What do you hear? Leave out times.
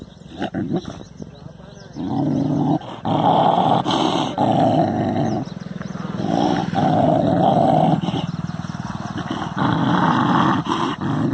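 Dog growling at its own reflection in a mirror.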